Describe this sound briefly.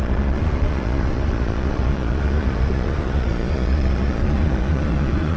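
Steady in-flight cabin noise of a Boeing 737-700 at cruise, a low rumble of engines and airflow, heard inside the aircraft lavatory.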